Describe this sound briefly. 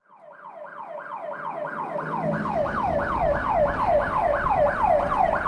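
Emergency-vehicle siren in a fast yelp.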